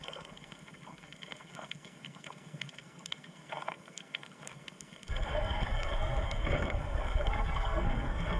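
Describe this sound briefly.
Water sloshing and rushing, heard underwater through an action camera's housing, with faint crackles throughout.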